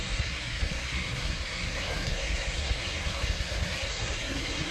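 3D printers running: a steady fan hiss over a low rumble, with faint wavering stepper motor tones coming in about two seconds in.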